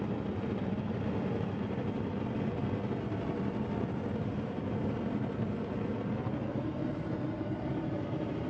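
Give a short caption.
Ron Reil style propane forge burner, fed at about 3 PSI, lit after a few clicks.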